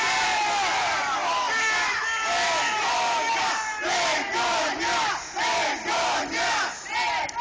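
Loud crowd of protesters shouting together; about halfway through the shouting falls into a rhythmic chant of about two beats a second.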